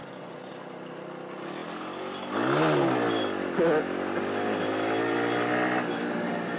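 125cc motorcycle engine accelerating hard, the revs climbing and then dropping at gear changes about three and four seconds in, running high, then falling as the throttle is eased about six seconds in. Wind rushes over the microphone throughout.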